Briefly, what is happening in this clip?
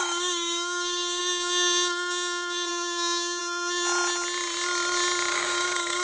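A bee buzzing in one steady drone that wavers slightly in pitch.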